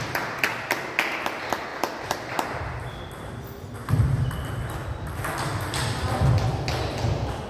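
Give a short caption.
Table tennis rally.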